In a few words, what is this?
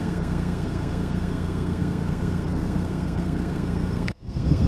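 hum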